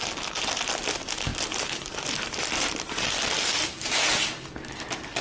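Thin white wrapping crinkling and rustling as it is pulled off a rolled diamond painting canvas. The crackling is busiest in the middle and dies down near the end.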